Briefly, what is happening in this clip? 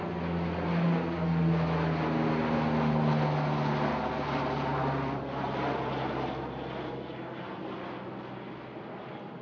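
Twin Allison T56 turboprop engines and propellers of a C-2 Greyhound passing low overhead.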